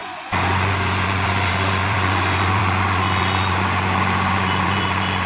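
Swaraj tractor's diesel engine running steadily at a low, even speed. A quieter stretch at the start gives way abruptly, under half a second in, to a loud, close engine hum.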